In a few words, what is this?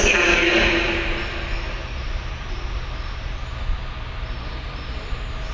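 PA announcement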